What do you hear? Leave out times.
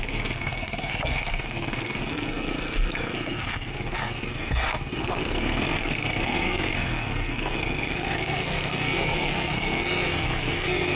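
Kawasaki KLX140L dirt bike's small single-cylinder four-stroke engine running on a rough trail, its revs rising and falling, heard through a helmet-mounted camera with a steady wind hiss. Several sharp knocks stand out.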